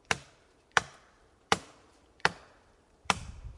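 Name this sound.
axe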